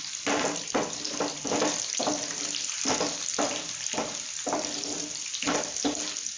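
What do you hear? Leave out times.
Garlic, urad dal and chana dal sizzling in hot oil in a nonstick frying pan, with a wooden spatula stirring and scraping against the pan in quick, irregular strokes.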